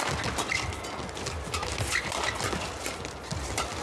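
Badminton doubles rally: sharp racket strikes on the shuttlecock in quick exchange, the loudest just after the start, with short squeaks of shoes on the court mat between them.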